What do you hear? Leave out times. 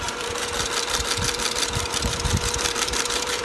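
Electric hand mixer running steadily, its beaters whipping sweetened egg whites in a bowl.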